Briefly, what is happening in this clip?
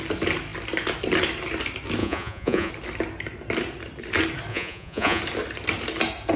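Snail shells clattering against each other and the pot as they are stirred with a wooden spatula, a dense run of irregular clicks and knocks, with a steady low hum underneath.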